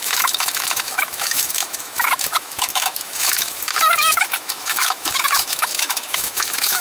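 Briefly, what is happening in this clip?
Foam packing squeaking and plastic wrapping crinkling as a soundbar is unpacked from its box.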